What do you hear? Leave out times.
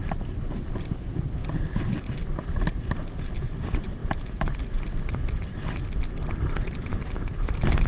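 Wooden sled's runners hissing and scraping over packed snow on a steady downhill run, with scattered knocks and rattles from the sled over bumps.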